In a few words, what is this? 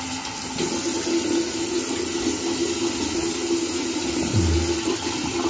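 water tap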